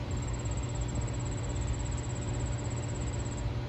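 An insect trilling in a fast, even, high-pitched pulse, breaking off briefly just after the start and again near the end, over a low steady hum.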